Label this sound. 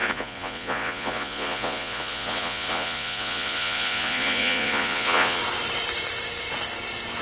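model airplane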